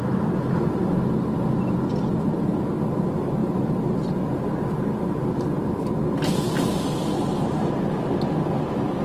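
Car driving along a highway, with steady road and engine noise heard inside the cabin. A brief click or rattle sounds about six seconds in.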